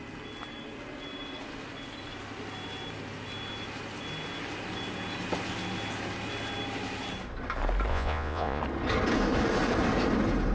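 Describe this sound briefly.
Garbage truck running, with a whine of many tones slowly falling in pitch as a load of trash is tipped.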